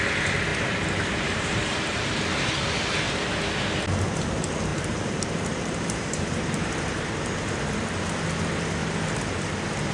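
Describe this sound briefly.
Steady rain-like hiss and patter of wet snow and slush in a street.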